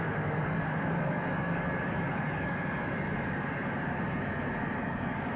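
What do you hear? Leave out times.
Diesel engine of a mobile rice mill running steadily, belt-driving the rice huller, a loud continuous mechanical drone.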